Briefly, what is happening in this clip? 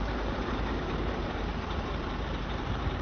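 Scania P400 tipper truck's diesel engine idling steadily, a low rumble.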